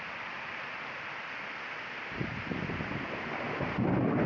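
Heavy tropical rain pouring steadily as a constant hiss. A low rumble of thunder comes in about halfway through and breaks into a loud thunderclap near the end.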